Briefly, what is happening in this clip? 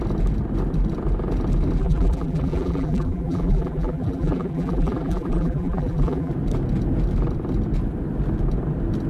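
Steady road and engine rumble inside a moving car's cabin.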